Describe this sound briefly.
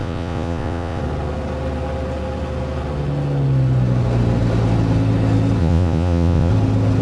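Caprice 21 ultralight's engine and propeller droning steadily, heard from inside the cabin.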